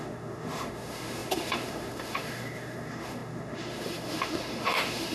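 A metal spoon scooping packed cornstarch powder, then cornstarch being eaten close to the microphone: a few soft crunches and clicks spread out, the sharpest about four and a half seconds in.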